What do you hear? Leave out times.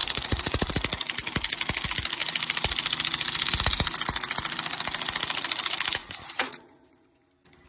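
Drill driver turning a gear puller's forcing screw to pull the centrifugal clutch off the sawmill engine's shaft: a steady motor run with rapid, even clicking.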